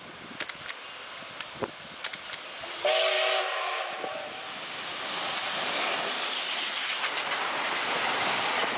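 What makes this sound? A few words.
steam train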